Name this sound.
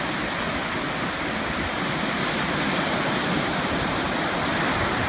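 ocean waves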